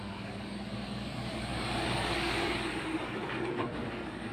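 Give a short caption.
Heavy trucks' diesel engines and tyres as they pass close by one after another in slow highway traffic, each pass swelling and fading.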